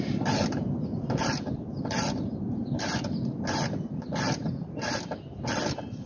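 Socket ratchet clicking in short bursts, a little under a second apart, as the window regulator's 10 mm mounting nuts are tightened.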